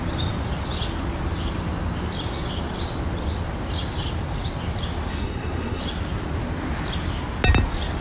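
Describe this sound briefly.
Small electric toy motors.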